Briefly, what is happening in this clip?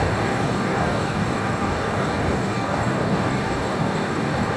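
Onboard sound of a Hobbyking Breeze model plane in flight.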